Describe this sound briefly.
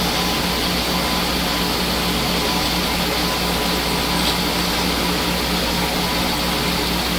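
Steady low background hum with hiss, unchanging throughout, with a few faint soft taps as a plastic set square is handled on a silicone mat.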